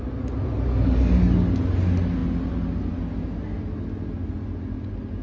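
A motor vehicle's engine running with a low, steady hum that swells about a second in and then slowly fades, with a few faint clicks of small plastic parts being handled.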